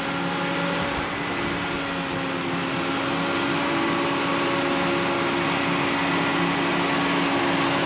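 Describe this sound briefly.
Farm machinery running steadily: a continuous droning hum whose pitch wavers slightly, over a constant rush of noise.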